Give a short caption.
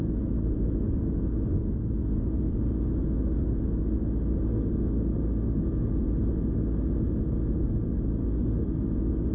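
Cruise ship lifeboat's diesel engine running steadily under way.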